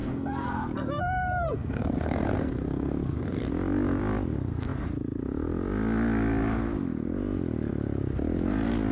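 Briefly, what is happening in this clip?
Honda dirt bike's single-cylinder four-stroke engine running under the rider, revving up and down over and over as it rides across sand.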